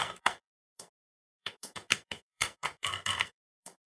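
Small screwdriver ticking and scraping against Phillips screws as they are backed out of a handheld radio's circuit board and aluminum frame. The sound is a string of short clicks in clusters, and they stop near the end.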